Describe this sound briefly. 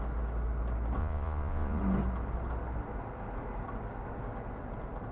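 Solaris Urbino 18 articulated city bus under way.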